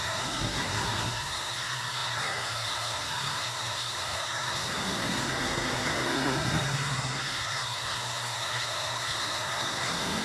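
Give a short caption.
V262 quadcopter's electric motors and propellers whining in flight, picked up by the camera mounted on the quad itself. Several pitches run together and rise and fall a few times as the motor speed changes.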